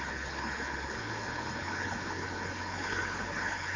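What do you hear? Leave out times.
Hand-held MAP-Pro gas torch burning with a steady hiss as it heats a steel exhaust hanger rod to red heat.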